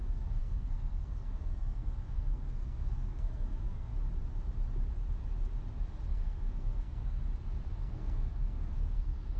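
Steady low road and tyre noise inside the cabin of a 2020 Tesla Model Y electric car driving on wet streets.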